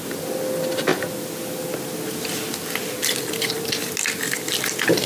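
Toy slime being handled: faint squishing and small crackling clicks, sparse at first and coming thick and fast in the second half, over a faint steady hum.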